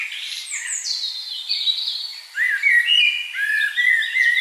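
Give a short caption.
Birdsong.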